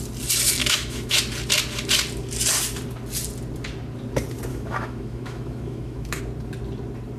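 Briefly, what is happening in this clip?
Short rustling and shuffling noises, with a few light clicks of kitchen things being handled, over a steady low hum from a kitchen appliance.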